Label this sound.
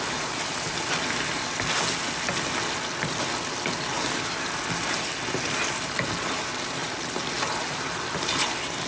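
frying food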